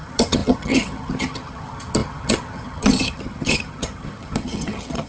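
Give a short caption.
Torx screwdriver backing out the spring-loaded screws of an ATI Radeon 4850 video card's metal heatsink.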